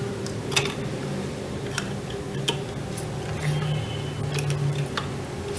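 A few light clicks and taps of hands handling fabric strips and the metal plate of a sewing machine, over a steady low hum.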